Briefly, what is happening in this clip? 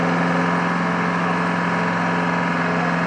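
An Airbus A320 being moved by a tow tug: a steady engine drone with several held tones and a whine above them.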